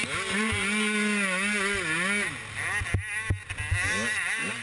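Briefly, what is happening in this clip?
KTM 125 two-stroke motocross engine revving hard, its pitch climbing and dropping over and over with the throttle and gear changes, with a few brief cuts. Wind rushes over the microphone, and there are sharp knocks from the bike hitting bumps.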